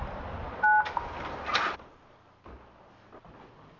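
A single dual-tone telephone keypad beep, about a third of a second long, through a telephone-entry call box's speaker over a steady hiss: the resident pressing a phone key to release the door lock. A short, harsh burst follows just under a second later.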